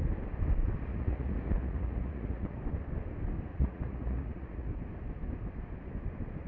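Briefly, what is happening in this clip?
A motor launch under way: wind buffeting the microphone over the steady drone of the boat's engine.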